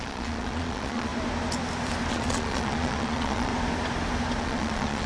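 Diesel multiple unit's engine running with a steady low hum, growing a little louder about half a second in.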